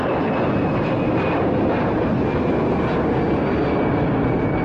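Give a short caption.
Airbus A320 jet engines at take-off power: a loud roar with a slowly falling whine as the plane climbs away.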